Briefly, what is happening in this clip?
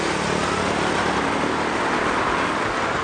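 Busy road traffic: cars and trucks passing steadily.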